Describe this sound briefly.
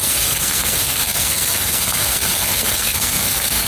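Steady rushing and splashing of water pouring from a splash-pad fountain feature, a stream spilling onto wet ground. The sound goes on unbroken at an even level.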